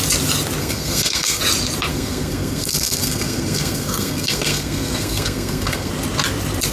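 A person biting into and chewing fried tofu snacks, with scattered short crisp clicks and crackles over a steady low hum.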